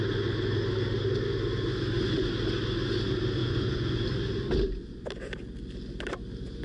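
Semi truck's diesel engine idling, heard loud with the blizzard noise through the open cab door, until a thump about four and a half seconds in as the cab door shuts and muffles it. A few light clicks and knocks inside the cab follow.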